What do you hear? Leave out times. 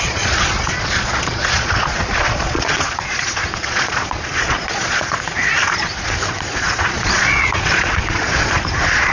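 Footsteps through tall grass, with the rustle of grass and palm fronds brushed aside while walking, and scattered sharp clicks and snaps.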